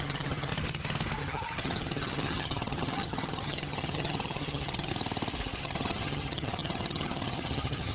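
Mini bike's small gasoline engine running while it is ridden, a loud, steady, rapid putter of firing strokes heard from the rider's seat.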